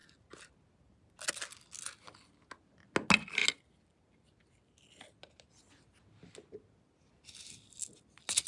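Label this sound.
slime handling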